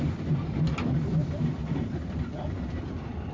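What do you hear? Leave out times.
Steam locomotive running, heard from inside its cab.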